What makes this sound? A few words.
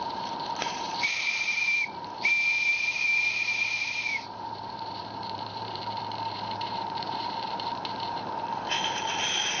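steam locomotive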